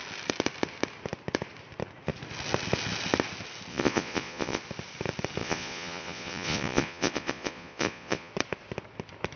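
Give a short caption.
Aerial fireworks display: a dense, irregular run of shell bursts and bangs.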